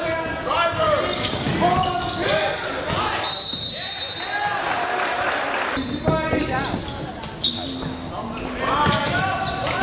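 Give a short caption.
Basketball being dribbled on a hardwood gym floor, the bounces echoing in the hall, under the voices of players and spectators.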